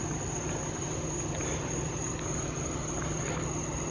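Steady chorus of night insects, a high continuous trill that holds one pitch without a break.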